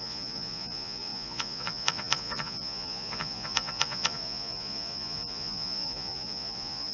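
Insects trilling steadily at one high pitch, with a few sharp clicks about one and a half and three and a half seconds in.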